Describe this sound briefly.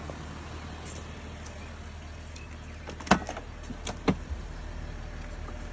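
Car doors on a 2007 Mercedes-Benz S320.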